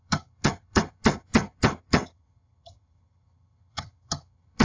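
Hammer tapping a punch to drive in the roll pin that retains the firing pin in a Ruger 10/22 bolt: seven quick sharp taps, about three a second, then a pause and three more near the end.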